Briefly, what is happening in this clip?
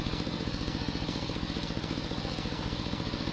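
Coconut wood being ripped on a table saw driven by a belt from a stationary engine. The blade whines high as it cuts a coconut plank.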